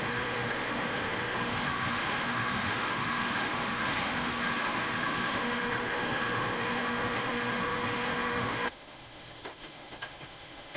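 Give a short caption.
KitchenAid Professional stand mixer running steadily, its wire whisk beating chocolate batter in a stainless steel bowl, with a steady motor whine.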